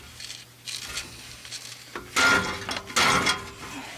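Rusty steel exhaust tailpipe being wrenched against the muffler joint, making two short bursts of metallic scraping and clanking, with a little ringing, a couple of seconds in, after lighter scuffing.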